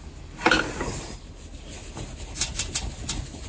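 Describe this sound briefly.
Small metal hand tools being handled at a jeweller's bench.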